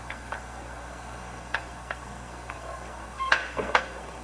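Sharp metallic clicks and clanks, the two loudest near the end about half a second apart, with lighter clicks before them: a lower-quadrant semaphore signal's arm being pulled down to clear by its wire.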